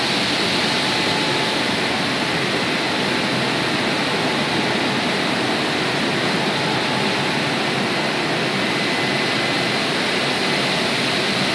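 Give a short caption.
WashTec automatic rollover car wash machine running over a car: a loud, steady rush with a faint thin whine in it, holding unchanged throughout.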